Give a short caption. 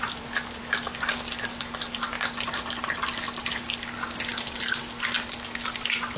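Miniature Pinscher puppy chewing and gnawing a piece of raw chicken: irregular wet smacking and sharp clicks of jaws and teeth, with a faint steady hum underneath.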